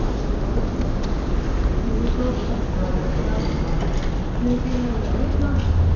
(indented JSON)
{
  "title": "Ljubljana main station - walk through pedestrian tunnel",
  "date": "2012-11-07 14:50:00",
  "description": "walk in pedestrian tunnel at Ljubljana main station\nSony PCM D50, DPA4060)",
  "latitude": "46.06",
  "longitude": "14.51",
  "altitude": "297",
  "timezone": "Europe/Ljubljana"
}